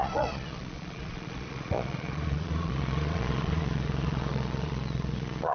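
Short pitched animal calls over a steady low hum, ending in a loud wavering call.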